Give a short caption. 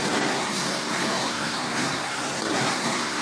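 Electric 1/10-scale short course RC trucks racing on a clay track: a steady hiss and whine of motors and tyres, broken by four sharp knocks.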